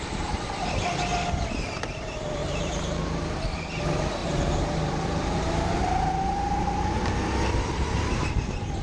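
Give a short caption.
Indoor rental go-kart's motor running at racing pace, its pitch rising and falling several times as the kart speeds up on the straights and slows for the corners.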